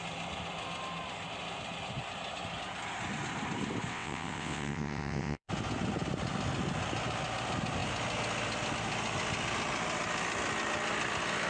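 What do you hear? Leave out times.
Tractor diesel engine running steadily under load as it pulls a potato digger through the soil.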